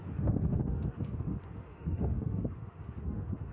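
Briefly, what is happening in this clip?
Wind buffeting the microphone.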